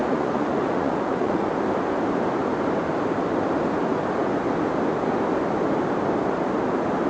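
Deep white noise: a steady, unchanging hiss with the treble rolled off, so it sounds low and dull rather than bright.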